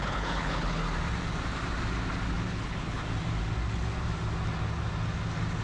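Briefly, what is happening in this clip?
Steady low engine rumble with traffic-like noise.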